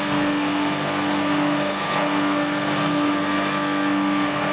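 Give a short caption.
FBST-220 milling-squaring sawmill line running: electric motors, cutter heads and sawdust-extraction fans making a loud, steady hum over a broad whirring noise.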